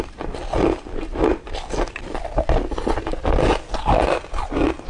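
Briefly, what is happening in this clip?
Chunks of purple crushed ice being bitten and chewed, a quick, continuous run of crisp crunches.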